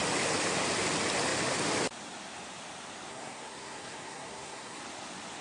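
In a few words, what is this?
stream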